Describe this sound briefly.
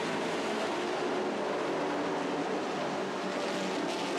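The engines of several compact pickup race trucks run hard together as the pack laps the oval. It is a loud, continuous mix of overlapping engine notes that rise and fall as the trucks pass.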